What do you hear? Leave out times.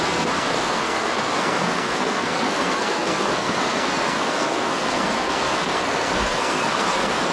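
Fast-flowing stream water rushing steadily over riffles, a constant even wash of noise.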